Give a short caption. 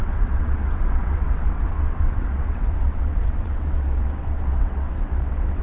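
A steady low rumble with an even hiss above it. Faint, scattered ticks sound now and then over the top.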